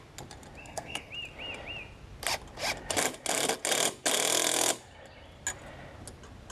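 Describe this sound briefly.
Small birds chirping in short repeated trills.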